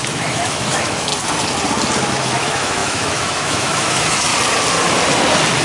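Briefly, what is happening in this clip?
Market ambience: indistinct voices over a steady noisy background.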